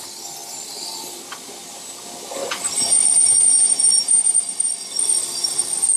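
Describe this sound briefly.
CNC mill cutting a quarter-inch aluminum plate with a small end mill.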